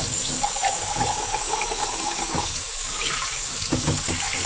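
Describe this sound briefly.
Kitchen faucet running a thin stream of water into a glass measuring cup in a stainless steel sink: a steady, unbroken splashing rush.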